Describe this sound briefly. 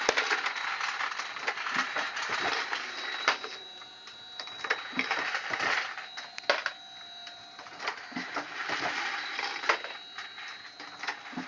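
Motor-driven Dillon 1050 progressive reloading press cycling automatically: a continuous metallic clatter and rattle of the mechanism and feeders.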